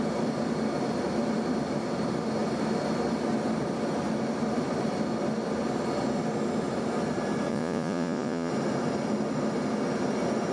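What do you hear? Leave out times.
Steady cabin noise inside an Embraer ERJ-135 regional jet in descent: the even rush of airflow over the fuselage mixed with the hum of its two rear-mounted Rolls-Royce AE 3007 turbofans, with a faint high whine.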